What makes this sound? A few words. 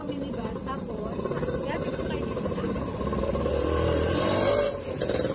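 vehicle engine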